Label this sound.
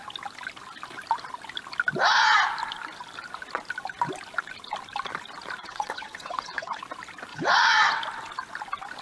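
fox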